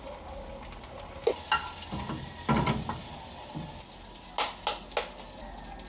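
Food sizzling in a frying pan, the sizzle starting with a sharp clack about a second in. Several sharp taps and knocks of kitchen utensils come through it, with three quick ones near the end.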